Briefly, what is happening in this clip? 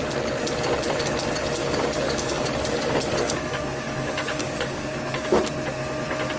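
Metal lathe running with a small cutter in its spindle, milling a slot in a brass workpiece: a steady machine hum with fine rapid ticking from the cut.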